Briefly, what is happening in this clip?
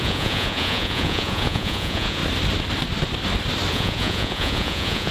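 Wind buffeting the microphone of a Honda CG 160 Fan motorcycle riding at highway speed, a steady rush with the bike's single-cylinder engine running underneath.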